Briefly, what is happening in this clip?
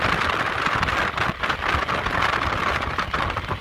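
Harley-Davidson Road Glide's V-twin engine running as the motorcycle is ridden at low speed, its note rising and falling with the throttle.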